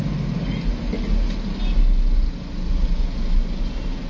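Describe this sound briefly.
Low steady car rumble heard from inside the cabin of a car creeping forward in slow traffic.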